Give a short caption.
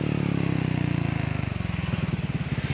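Yamaha NMAX scooter's single-cylinder four-stroke engine running through an SKR aftermarket 'standar racing' muffler, a stock-looking silencer. It idles between about ten quick throttle blips.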